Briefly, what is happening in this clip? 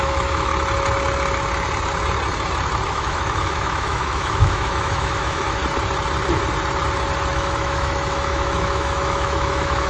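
Fire truck's diesel engine running steadily at idle.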